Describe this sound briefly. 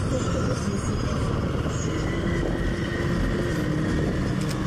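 Motorcycle riding slowly through city traffic: engine running under steady wind and road noise on the rider's camera microphone.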